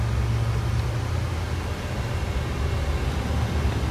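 Steady low hum with an even hiss inside the cabin of a 2021 BMW 7-Series, holding level throughout.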